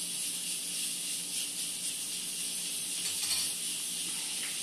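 Soft, faint scraping and squishing of a spatula stirring a yeast-and-milk mixture into flour in a plastic bowl, with one slightly louder scrape about three and a half seconds in, over a steady low hiss and hum.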